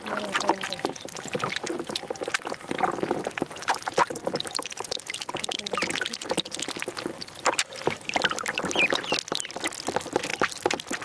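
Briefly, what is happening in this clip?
A flock of ducklings peeping continuously, many short high calls overlapping, with light splashing as they paddle in shallow water.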